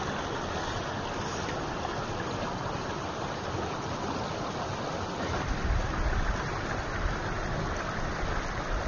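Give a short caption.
Steady rushing of flowing river water, with two stretches of low rumbling.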